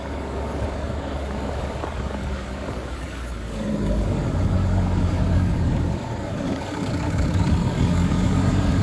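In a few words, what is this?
vehicle engine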